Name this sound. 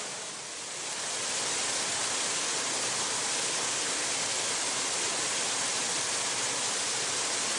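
waterfall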